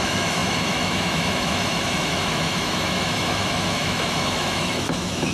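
Heat gun blowing with a steady hiss, softening hot glue. A sharp click about five seconds in.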